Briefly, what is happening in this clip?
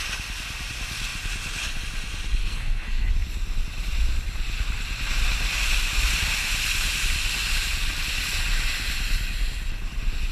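Wind buffeting the microphone of an action camera mounted outside a moving vehicle, a steady rush and low rumble with the road noise of driving on snow.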